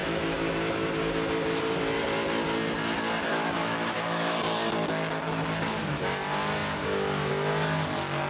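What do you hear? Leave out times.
Supercharged Commodore ute's engine held at high revs through a burnout, rear tyres spinning in smoke.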